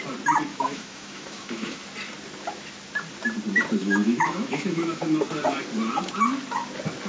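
Three-week-old Italian greyhound puppies whimpering faintly, with short high squeaks scattered through and low wavering grunts in the middle.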